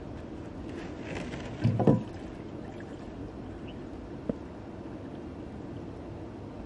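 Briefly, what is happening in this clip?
Footsteps and scattered short clicks, knocks and clinks of camp chores, handling a metal pot and a plastic water jug, over a steady background hiss.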